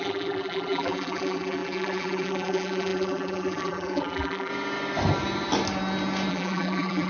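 Carpathian SMSA 110 sawmill running: a steady motor hum with a high whine over it. The high hiss drops out about halfway, and a few knocks come near the end.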